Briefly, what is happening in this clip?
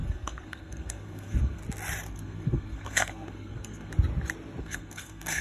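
Plastic toy knife and plastic toy fruit pieces knocking and scraping together as they are cut and handled: irregular short crackly rasps and clicks with a few soft thumps.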